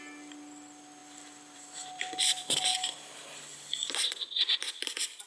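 Camera handling noise: irregular rustling, scraping and clicks as the camera rubs and knocks against a dog's fur. It starts about one and a half seconds in and grows busier near the end.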